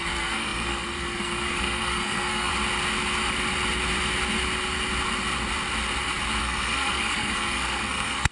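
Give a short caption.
Motorcycle engine at a steady cruising pace under heavy wind rush over the camera.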